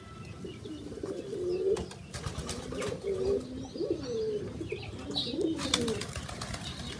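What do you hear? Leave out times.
A flock of domestic fancy pigeons cooing continuously, many overlapping low, rolling coos.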